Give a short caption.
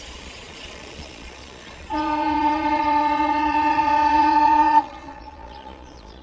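Horn of an ALCO WDM-3D diesel locomotive sounding a series of blasts.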